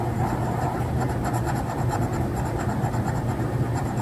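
Black felt-tip permanent marker scratching on cardstock in many quick, short strokes as a small circle is coloured in; faint.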